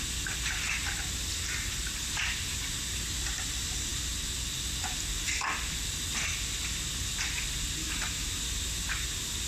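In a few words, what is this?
metal handling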